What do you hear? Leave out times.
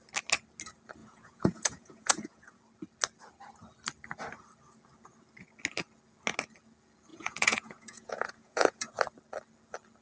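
Hard, crumbly white bar being bitten and crunched: crisp, irregular cracks and snaps, several in quick clusters, with quieter chewing between them.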